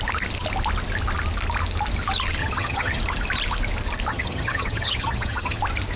Latvia, Gārsene parish, at fountain